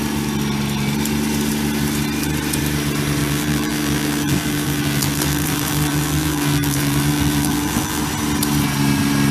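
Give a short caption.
Kubota BX25D compact tractor's three-cylinder diesel engine running steadily while the loader and grapple work.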